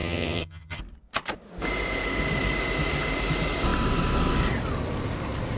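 Dyson cordless stick vacuum running: a steady rush of air with a high whine over it. The sound drops out briefly about a second in, with a few clicks, then the vacuum runs again.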